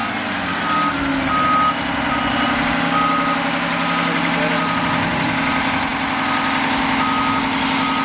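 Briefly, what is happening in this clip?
Euclid R25 haul truck's Detroit Diesel 6-71 two-stroke diesel running, its revs rising and falling several times.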